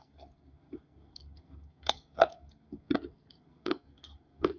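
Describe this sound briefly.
Dry slate pencils being bitten and chewed.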